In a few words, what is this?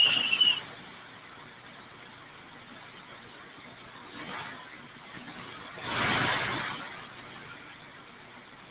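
shushing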